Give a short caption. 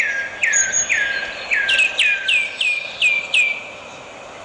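Wild birds singing and chirping throughout, with varied whistled calls that include runs of quick downward-sweeping notes, over a faint background hiss.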